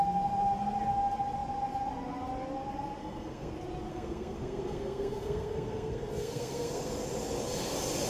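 Siemens C651 metro train's GTO VVVF traction inverters whining as the train accelerates, heard inside the carriage: several tones glide steadily upward in pitch over the rolling rumble. A higher hiss joins in about six seconds in.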